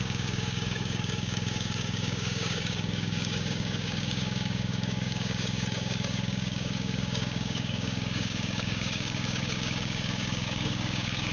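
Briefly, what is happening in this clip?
Walk-behind concrete power trowel with its small gas engine running at a steady speed as its spinning blades finish the surface of a freshly poured concrete slab.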